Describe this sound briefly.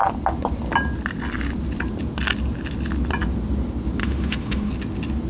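Hands dressing crunchy taco shells, dropping pinches of shredded lettuce and chopped onion into them and picking more from a plastic bowl: soft crackles and rustles with occasional sharp taps and clicks.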